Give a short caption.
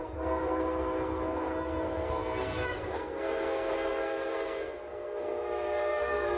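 Locomotive multi-chime air horn sounding long held chords.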